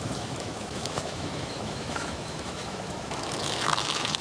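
Bread omelettes sizzling on a hot iron tawa with faint crackles, while a perforated steel spatula spreads mint-coriander chutney over them. The spatula scrapes more loudly near the end.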